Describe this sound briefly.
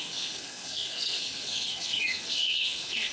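Small songbirds chirping steadily.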